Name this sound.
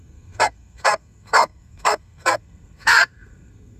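squirrel call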